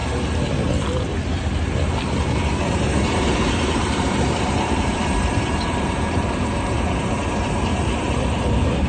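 Steady low rumble of a vehicle engine idling, even and unbroken.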